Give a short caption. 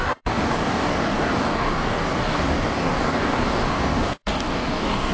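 Steady road noise of a moving car heard from inside the cabin, tyre and engine noise without a break in pitch. Six short drops to silence come at the joins between clips.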